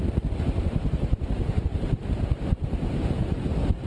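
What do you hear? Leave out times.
Steady wind rush buffeting the microphone of a camera on a moving motorcycle, with the running engine and road noise beneath it.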